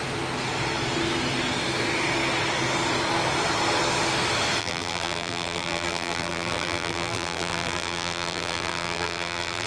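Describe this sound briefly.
Wings Air ATR 72-500's twin turboprop engines running at taxi power.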